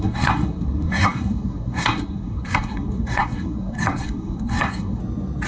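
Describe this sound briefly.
Kitchen knife chopping on a bamboo cutting board.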